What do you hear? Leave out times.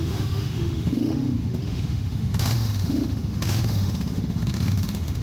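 A group of motorcycles running and pulling away one after another, a steady low engine rumble with engines revving up and down as they pass, and a few sharp cracks.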